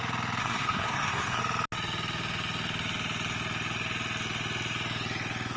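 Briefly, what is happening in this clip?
Hand tractor (kuliglig) engine running steadily as the machine works a muddy, flooded rice paddy.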